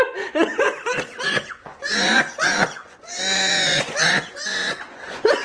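Men laughing and making non-word vocal noises, with choppy bursts of laughter and one long drawn-out, high vocal sound about three seconds in.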